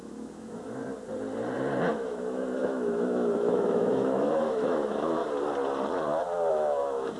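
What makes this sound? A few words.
dirt bike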